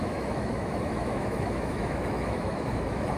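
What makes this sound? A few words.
freight train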